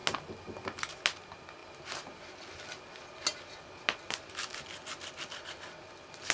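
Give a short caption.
Hands sorting, tearing and pressing fresh leafy greens into an aluminium pot: irregular crisp crackles and snaps of leaves and stems, with a few sharper clicks.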